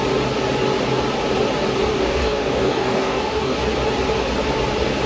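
Steady whir of electric fans running, an even rushing noise with a faint constant hum.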